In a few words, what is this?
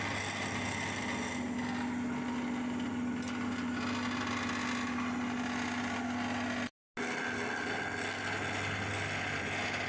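power tool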